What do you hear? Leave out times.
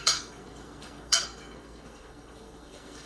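A ceramic dinner plate knocking on a wooden chopping board as it is pressed down on a plastic-covered ball of dough to flatten it into a paratha.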